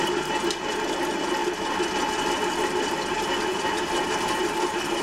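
Bench drill running, its 10.2 mm twist drill cutting into a metal plate lubricated with cutting fluid: a steady machine hum with a higher whine above it.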